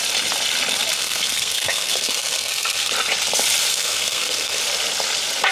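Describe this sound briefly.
Crab pieces and vegetables sizzling as they fry in a large aluminium pan, with a perforated metal spoon stirring them and scraping and clattering against the pan in two spells.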